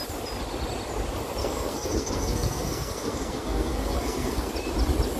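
A small songbird sings a quick trill of repeated high notes about two seconds in, then gives a few scattered chirps, over an uneven low outdoor rumble.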